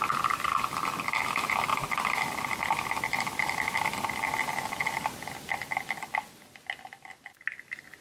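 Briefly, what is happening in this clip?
Espresso machine pulling a shot: the pump running while coffee streams and spatters from a bottomless portafilter into a cup.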